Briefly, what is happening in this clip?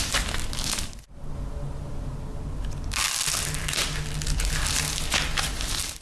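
Hands squeezing and crushing balls of light plasticine with a dried, painted and glitter-coated shell, the shell cracking and crumbling into flakes with crisp crackling.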